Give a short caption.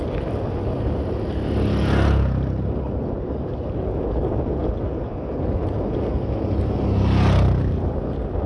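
Steady wind and road noise from riding a bike.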